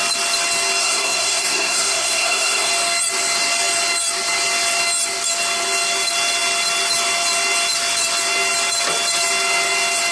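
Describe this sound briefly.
Electric jointer (surface planer) running with a steady whine while a thick wooden beam is fed across its cutter head, the cutting adding a dense rough crackle.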